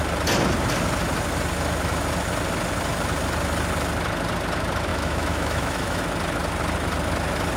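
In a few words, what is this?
truck engine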